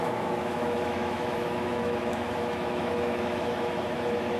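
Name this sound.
dough sheeter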